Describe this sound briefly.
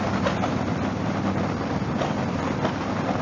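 Motorcycle engine running on the road with wind and road noise, a steady low rumble with no clear pitch.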